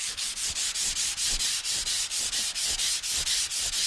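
80-grit sandpaper on a hand sanding block rubbed quickly back and forth over primer on a car fender, in rapid, even strokes several times a second. Light pressure, sanding off a guide coat so that low spots and scratches in the primer show up.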